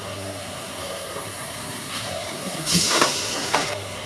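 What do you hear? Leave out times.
Hino dump truck's diesel engine running steadily, with an excavator working alongside.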